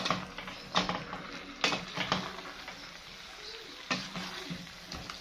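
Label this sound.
stirring pot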